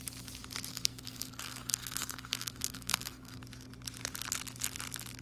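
Plastic packaging crinkling and crackling as it is handled and pulled open, a quick irregular scatter of small crackles.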